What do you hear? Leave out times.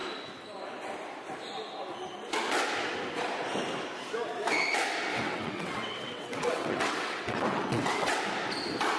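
A squash rally: the ball being struck by rackets and thudding against the court walls, in quick, irregular succession, with voices in the background.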